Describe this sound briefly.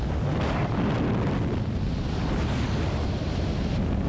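Loud wind rushing over a helmet camera's microphone in freefall.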